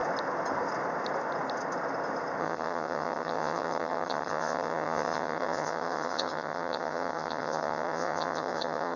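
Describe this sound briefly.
Steady road and engine noise inside a moving car's cabin.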